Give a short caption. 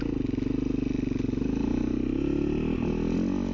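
Enduro dirt bike engine being ridden hard, its revs rising and falling constantly as the throttle is worked, heard from the rider's helmet.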